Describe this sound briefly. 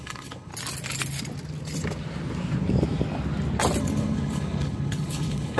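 Keys jangling and handling clicks, with a couple of sharp knocks, over the steady low hum of a car engine running.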